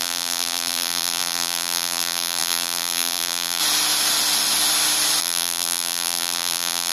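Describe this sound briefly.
Angle grinder with a flap grinding disc running steadily while a steel chisel is ground against it, a continuous whine with the hiss of metal grinding.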